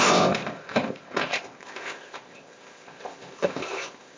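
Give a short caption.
Cordless drill driving a screw to fasten a clamp on PVC conduit, run in three short bursts as the screw is snugged down. Scattered light clicks and knocks follow.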